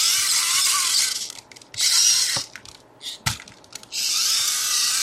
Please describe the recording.
Sound effects > Other mechanisms, engines, machines
ROBTMvmt-CU Robot Servo Motors Nicholas Judy TDC
Robot servo motors in various effects, speeds and lengths.
Blue-brand, motor, robot, servo